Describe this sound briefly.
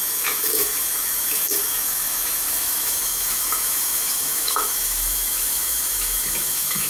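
A thin stream of water from a chrome mixer tap running steadily into a ceramic wash basin.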